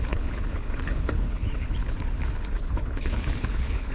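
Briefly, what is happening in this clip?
Mountain bike riding over a rocky trail: tyres crunching on stones with frequent rattles and clicks from the bike over the bumps, under steady wind rumble on the microphone.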